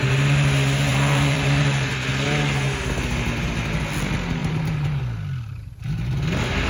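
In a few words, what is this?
snowmobile engine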